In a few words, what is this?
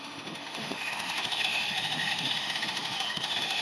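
chainsaw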